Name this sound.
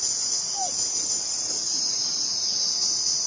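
insects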